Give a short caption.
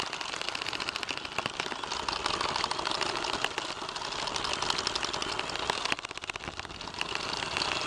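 Rokenbok toy monorail's small motor and gear drive running along its track, a continuous mechanical noise with a fine rapid clicking, heard from the moving car.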